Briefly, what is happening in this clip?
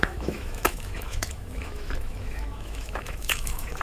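Close-up eating sounds: crisp deep-fried bhature being torn by hand and chewed, with irregular crisp crackles and crunches, as the bread is dipped into chickpea curry.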